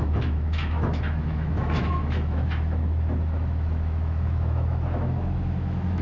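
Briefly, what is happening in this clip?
Truck towing a loaded equipment trailer down the road: a steady low engine and road drone, with the trailer and the chained skid steer on it rattling and clanking over bumps.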